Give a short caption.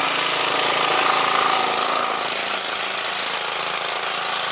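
Briggs & Stratton pressure-washer engine pull-started and running steadily, with knocking from the engine rocking on its loose mounting bolts on the cart.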